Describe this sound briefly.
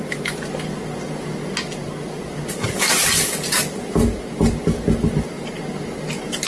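Sealed plastic food trays and packaging being handled and unpacked from a styrofoam box.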